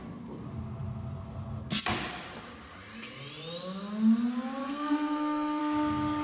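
A sharp burst about one and a half seconds in, then a CNC router's automatic-tool-change spindle spinning up: a whine rising in pitch for about two seconds, then holding a steady tone at running speed.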